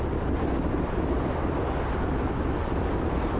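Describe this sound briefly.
Car driving at a steady speed: an even rush of tyre and road rumble mixed with wind noise, heaviest in the deep lows.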